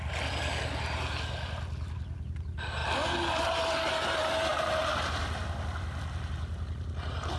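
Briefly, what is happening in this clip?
Pro Boat Stiletto 29 RC catamaran running on the water, its brushless motor whining with a hiss of spray.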